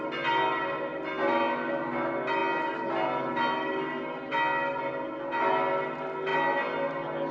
Soundscapes > Urban
Bells in Assisi
I've recorded the bells from the Saint Francis Basilica in Assisi. I've recorded them with a Tascam Dr 40-x and then I've used a denoiser, some eq and mastering. Enjoy DIY.
church, bells, field-recording, Italy